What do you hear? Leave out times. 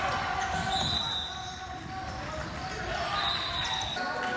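Basketball game sound in a gym: a ball bouncing on the court and voices of players and spectators echoing in the hall.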